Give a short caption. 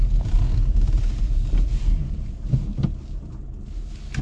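Car driving on a gravel road, heard from inside the car.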